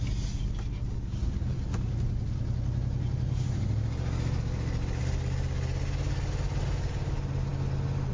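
The 1968 Pontiac GTO's 400 four-barrel V8, heard from inside the cabin as the car drives off. Its pitch climbs in steps under acceleration and then drops shortly before the end as the transmission shifts up.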